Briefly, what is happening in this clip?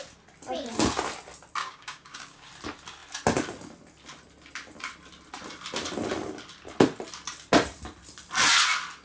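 Beyblade spinning tops launched onto a clear plastic tub lid, spinning and clattering against the plastic with many sharp clicks and knocks.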